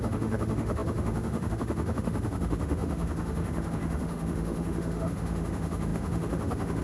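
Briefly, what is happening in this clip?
Bell UH-1 Huey helicopter in flight: the main rotor beats rapidly over the steady run of the turbine, heard loud from inside the cabin.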